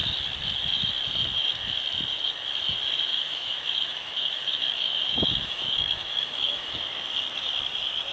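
K'nex kinetic sculpture running, its 12 V motors and plastic gears giving a steady high whir, with a faint knock about half way.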